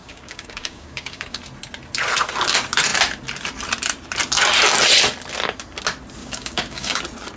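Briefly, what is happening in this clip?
Plastic bacon packaging crinkling as its film lid is peeled back and the tray is handled.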